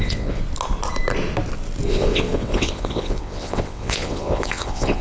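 Close-miked eating: a soft layered mousse cake being chewed off a metal spoon, with irregular sharp wet mouth clicks and lip smacks.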